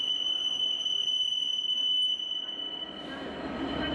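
Wheels of a freight train hauled by a Class 66 diesel locomotive squealing on the rails: a steady, high-pitched squeal. The low rumble of the passing train grows again near the end.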